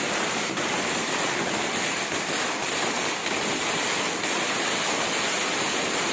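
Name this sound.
firecrackers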